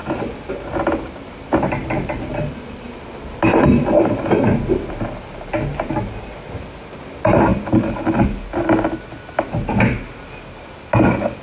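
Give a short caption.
Ceramic subway tiles being handled and pressed onto trowelled tile adhesive.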